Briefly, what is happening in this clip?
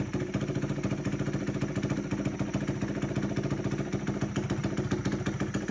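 Honda Grom's single-cylinder engine, bored out to 181cc with a big-bore kit, idling steadily on its first run after the rebuild, with a fast even exhaust pulse.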